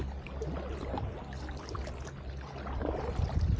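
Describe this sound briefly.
Double-bladed paddle dipping and pulling through river water on alternate sides of an inflatable drop-stitch kayak, each stroke splashing and dripping, over a steady low rumble.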